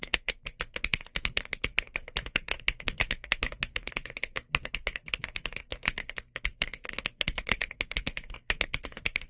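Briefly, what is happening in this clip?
Fast typing on KiiBoom Topaz linear switches in a stock Rainy75 keyboard with a polycarbonate plate and double-shot ABS Cherry-profile keycaps: a dense run of keystroke clacks.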